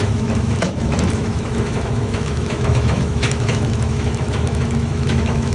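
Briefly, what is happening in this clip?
Fried rice sizzling in an aluminium wok while a metal spatula stirs, tosses and scrapes it, with scattered clicks of the spatula against the pan over a steady low hum.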